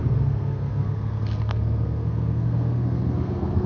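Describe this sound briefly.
Inside a 2019 New Flyer XN40 city bus.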